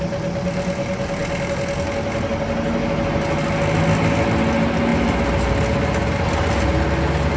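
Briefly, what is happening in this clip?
Isuzu Cubic (KC-LV380L) bus's V8 engine running under way, heard from inside the bus.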